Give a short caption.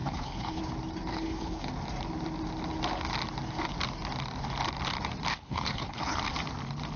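Engine and road noise of a moving vehicle, heard from the vehicle itself.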